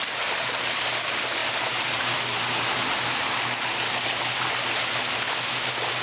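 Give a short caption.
Water rushing steadily down a fibreglass water slide, a constant running-water noise with a low steady hum underneath.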